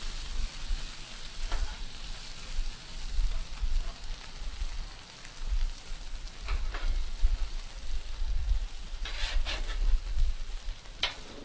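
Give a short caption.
Steak and onions sizzling on a Blackstone flat-top griddle, with several sharp scrapes and clacks of metal spatulas against the steel cooktop.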